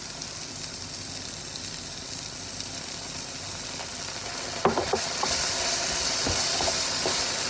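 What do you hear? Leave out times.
Sliced vegetables frying with soy and teriyaki sauce in an oiled pan, sizzling steadily, with a utensil stirring and knocking against the pan now and then.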